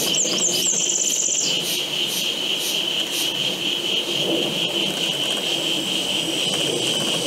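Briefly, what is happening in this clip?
Insects trilling steadily at one high pitch.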